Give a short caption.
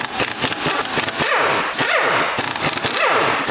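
A few brief knocks.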